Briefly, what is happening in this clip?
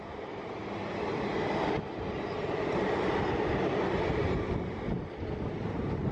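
Passenger coaches of a long-distance express rolling past at speed.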